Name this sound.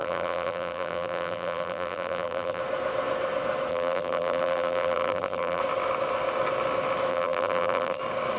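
milling machine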